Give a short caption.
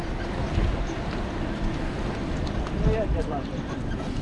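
Wind buffeting the microphone of a camera on a moving bicycle, with a steady hum running underneath that drifts slightly in pitch.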